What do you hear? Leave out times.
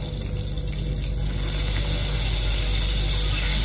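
Tableside steak fire show.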